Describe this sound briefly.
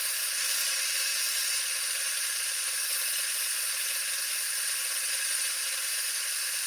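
Wood lathe running with a chisel cutting into the spinning wooden blank: a steady whir with a hiss of shaving wood.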